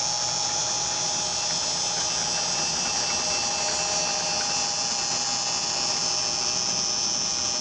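Homemade CNC router's spindle motor running with a steady high whine while its bit cuts 3 mm plywood, over a steady lower hum.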